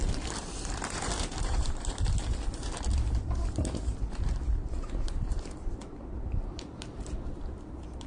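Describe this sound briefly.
Plastic wrapper of a diaper-pants pack crinkling and crackling irregularly as it is handled and turned over, with now and then a low bump.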